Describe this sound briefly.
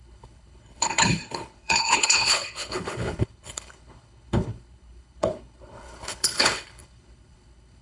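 Metal engine parts handled on a workbench: a piston and connecting rod clinking and rattling as they are worked into a tapered ring compressor sleeve, with a few separate sharp knocks.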